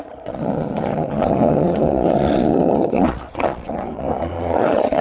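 Skateboard wheels rolling over rough asphalt after a push-off, a steady rumble. A few sharp clacks of the board in the second half as a trick is tried.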